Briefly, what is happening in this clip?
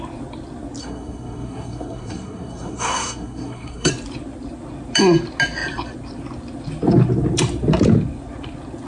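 A metal fork clinking against a glass bowl while someone eats ramen noodles, with quiet chewing between the sharp, scattered clinks.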